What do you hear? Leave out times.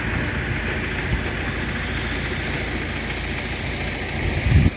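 Steady rumble of heavy dump trucks' diesel engines at an earthworks site.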